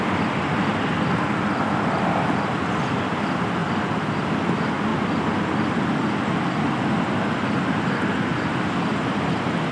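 Steady rushing background noise with no distinct events and no speech.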